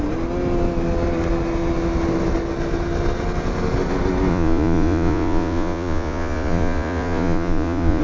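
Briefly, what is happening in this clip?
Motorcycle engine running at road speed under the rider.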